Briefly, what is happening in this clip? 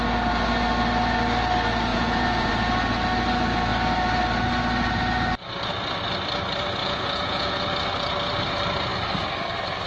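IMT 577 tractor's diesel engine working under load as it drags a rear scraper blade (karaha) through soil and dung.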